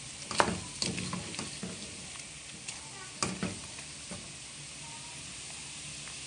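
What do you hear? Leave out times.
Cubes of pork fatback sizzling steadily as they fry into crackling in a metal pot.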